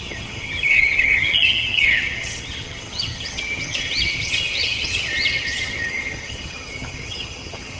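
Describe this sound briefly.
Bird calls in a forest: several bursts of quick, high, rising-and-falling chirps, over a faint steady high drone of insects.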